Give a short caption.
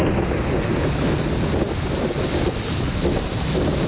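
Steady loud rush of wind on a board-mounted camera's microphone and water rushing past a surfboard as it rides a wave.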